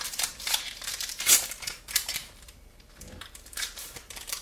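Foil wrapper of a Pokémon TCG booster pack crinkling and rustling as it is handled, busiest in the first half and loudest about one and a half seconds in, then thinning to a few sharper crinkles near the end.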